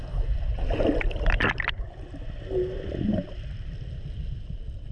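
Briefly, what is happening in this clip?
Underwater sound of sea water moving around a submerged camera.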